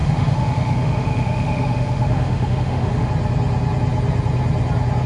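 LG front-loading washing machine running with a steady low hum that holds one pitch throughout.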